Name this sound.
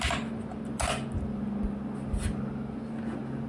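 keyboard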